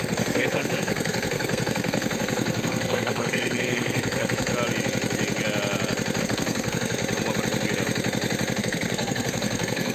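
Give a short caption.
Outrigger fishing boat's engine running steadily with a rapid chugging beat.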